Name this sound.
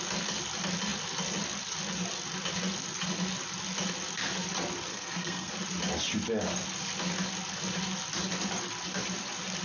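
electric motor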